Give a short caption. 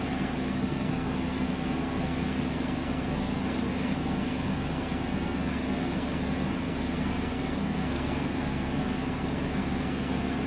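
Alexander Dennis Enviro 400 double-decker bus's diesel engine heard from inside the passenger saloon.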